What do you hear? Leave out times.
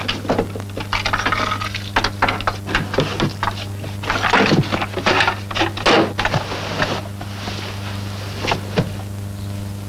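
Objects being handled and shifted while a room is searched.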